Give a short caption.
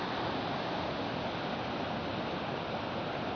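Floodwater of a swollen river rushing and churning over a submerged causeway road: a loud, steady rush of water.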